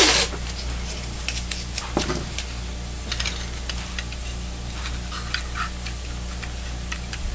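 Blue masking tape ripped off the roll in a short rasp right at the start, then faint scattered ticks and taps as fingers press the tape around a stack of mirror strips and cardboard, over a steady low hum.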